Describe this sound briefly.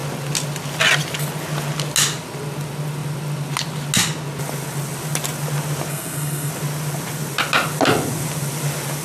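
Sharp clicks and knocks of small hard objects.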